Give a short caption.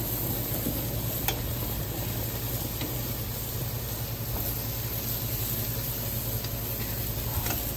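Lamb chops sizzling steadily on a barbecue grill.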